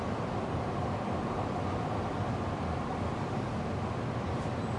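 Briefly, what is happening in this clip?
Low, steady rumble on an underground MRT station platform behind closed platform screen doors.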